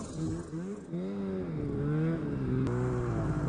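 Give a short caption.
Arctic Cat snowmobile engine revving up and down as the sled is ridden through deep snow, its pitch swinging with the throttle.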